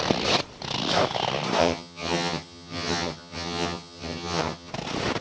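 Footsteps crunching on snow at a steady walking pace, about two steps a second, very loud.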